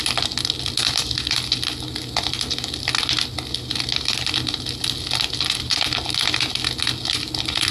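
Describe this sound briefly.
Fireplace crackling.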